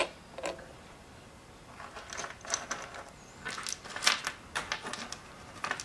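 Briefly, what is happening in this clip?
Tiny Re-Ment miniature kitchen pieces (a toy pot, colander, bottles and plastic food) clicking and tapping as they are set into a toy sink and picked out of a pile.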